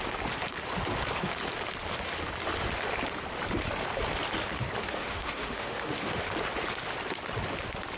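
A school of hybrid and white bass feeding at the surface all around, making a constant patter of many small splashes, like rain on the water.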